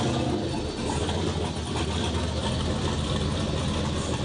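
Single-turbo Chevrolet Silverado pickup's engine running loudly with a choppy, uneven exhaust note as the truck creeps forward at low speed.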